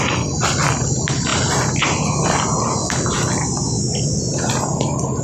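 Steady high-pitched chirring of crickets in an insect chorus, with soft intermittent rustling of brush and two sharp clicks, about a second and a half and two and a half seconds in.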